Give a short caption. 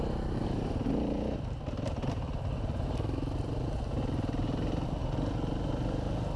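Husqvarna FE 501 single-cylinder four-stroke enduro motorcycle running under way on a dirt trail.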